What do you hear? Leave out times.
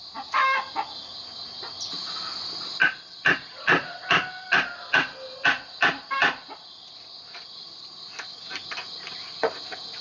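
Blade chopping into a standing bamboo post to cut a hole.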